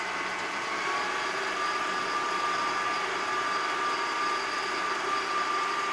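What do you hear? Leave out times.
A Yanmar YT333 tractor heard from inside its cab as it pulls away and speeds up: after a brief click.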